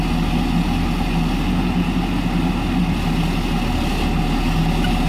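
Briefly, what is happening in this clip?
Diesel engine of an IMT A 215 crawler piling rig running steadily, an even engine hum with no change in speed.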